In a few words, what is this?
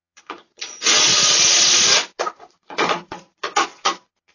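drill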